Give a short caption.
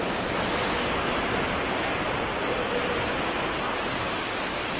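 Typhoon storm noise: a loud, steady roar of wind and heavy sea that cuts in suddenly.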